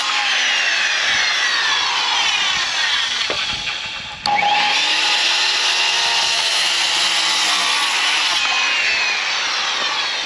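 Skilsaw circular saw cutting through a rafter board, making the two cuts of a bird's mouth notch. It runs loud and continuous, with a short break about four seconds in, then winds down near the end.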